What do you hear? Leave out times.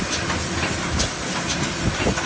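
Automatic board book binding machine running: steady mechanical noise under a regular clicking beat.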